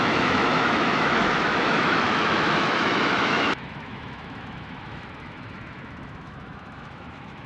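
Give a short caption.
Steady rushing noise of road traffic and wind while cycling beside a road.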